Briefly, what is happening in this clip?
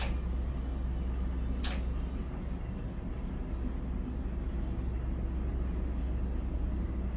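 Steady low drone of a Konecranes ship-to-shore container crane's machinery, heard inside the operator's cab while the hoist lowers the spreader.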